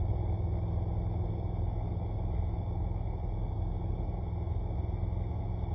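Honda NC750X motorcycle riding at a steady pace: its parallel-twin engine and road rumble make a steady low drone.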